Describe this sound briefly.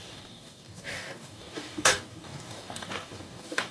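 Cloth being handled at a sewing table: soft fabric rustling with scattered small clicks and knocks at irregular moments.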